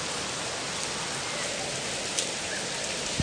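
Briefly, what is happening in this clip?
Steady heavy rain pouring down.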